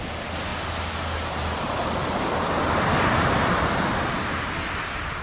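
Small sea waves breaking and washing up a sandy, pebbly shore. The surf swells to its loudest about three seconds in, then eases off.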